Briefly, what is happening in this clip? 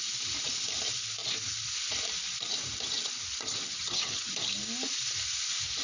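A metal spatula stirring and scraping oyster mushrooms and chopped vegetables around a metal wok in repeated strokes, over a steady sizzle of the food frying in hot oil.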